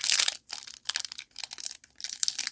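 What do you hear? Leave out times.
Foil trading-card pack wrapper being torn open and crinkled by hand, in several separate bursts of rustling and tearing with short pauses between.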